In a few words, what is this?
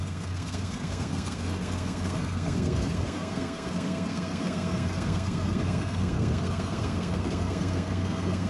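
combine harvester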